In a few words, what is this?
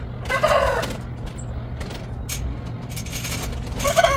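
turkey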